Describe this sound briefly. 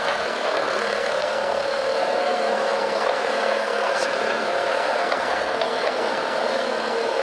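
Engine idling steadily, with a few faint ticks.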